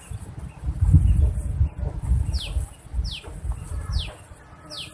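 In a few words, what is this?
bird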